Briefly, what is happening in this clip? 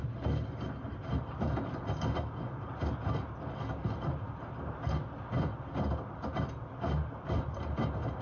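Miele W2573 front-loading washing machine tumbling a load of wet microfibre cloths in its prewash: the drum turning, the cloths sloshing and dropping with irregular soft thuds and clicks.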